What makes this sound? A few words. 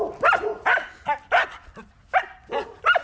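dog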